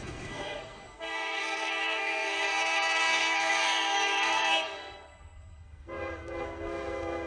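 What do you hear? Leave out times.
Diesel locomotive air horns.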